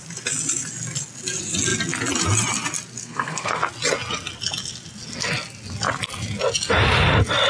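Steel tongs clicking and scraping against a cast-iron skillet as a piece of bacon frying in it is pulled apart, with a faint sizzle. Near the end come two loud bursts of rushing noise, each under a second.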